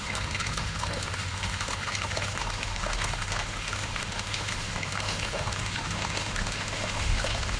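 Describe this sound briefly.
Water running steadily in a koi pond.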